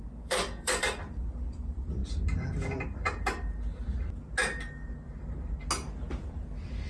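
Hand tools and metal hardware clicking and clinking, about six separate sharp knocks with a brief metallic ring after the loudest ones, while the headlight and light bar are unfastened from a Harley-Davidson Heritage Softail's front end.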